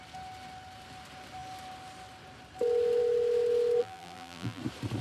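Telephone ringback tone: one steady ring lasting just over a second, heard partway through, over a steady background hiss. The call is ringing out before it goes to voicemail. A few soft low knocks follow near the end.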